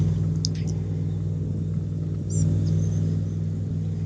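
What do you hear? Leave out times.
Steady low hum of a small motor running, with a few faint, short, high chirps and squeaks scattered through.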